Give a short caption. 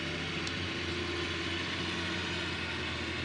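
Diesel engines of farm tractors, a John Deere and a FIAT 1380 DT, running hard under load while plowing wet, muddy ground.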